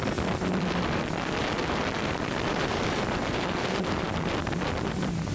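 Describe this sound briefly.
Hexacopter's six Cobra 2208 2000kv brushless motors spinning 6-inch props, heard from the onboard camera with heavy wind buffeting on the microphone; the motor pitch wavers up and down.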